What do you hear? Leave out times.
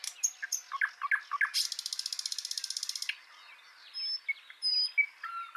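Several birds chirping and singing.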